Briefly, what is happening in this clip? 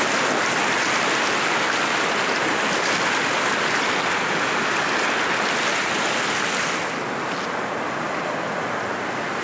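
A fast, shallow mountain river rushing over rocks: a steady, loud rush of water.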